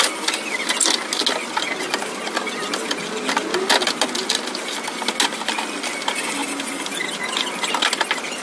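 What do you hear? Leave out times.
Irregular sharp clicks and knocks of a black plastic cover being fitted against the steel back chassis of an LED TV during reassembly.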